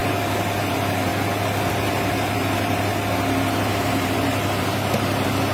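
Steady low mechanical hum with a faint, constant higher whine above it, unchanging throughout.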